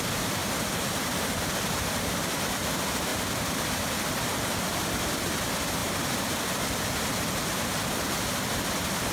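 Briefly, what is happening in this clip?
Waterfall cascading over rock into a shallow pool: a steady rush of falling and splashing water.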